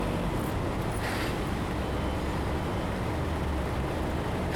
Cihui 1st St., Ji'an Township - At the roadside
At the roadside, Traffic Sound, Sound of construction
Zoom H2n MS+XY